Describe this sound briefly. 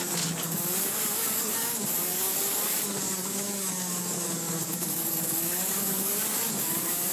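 125cc two-stroke KZ2 shifter kart engine heard from on board during a lap, its pitch climbing under acceleration and dropping under braking for corners, again and again.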